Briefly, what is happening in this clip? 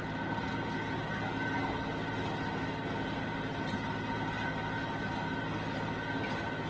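John Deere 5055D tractor's diesel engine running steadily at working speed, driving a John Deere 348 square baler.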